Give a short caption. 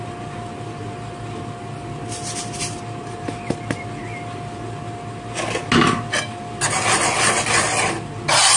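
Wire balloon whisk stirring flour into thick banana batter in a glazed ceramic bowl.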